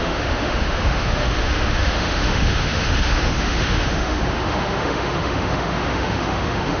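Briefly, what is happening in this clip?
A passenger boat under way: a steady engine rumble mixed with water rushing along the hull and in the wake, and wind on the microphone.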